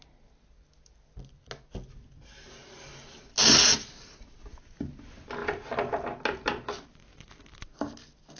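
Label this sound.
masking tape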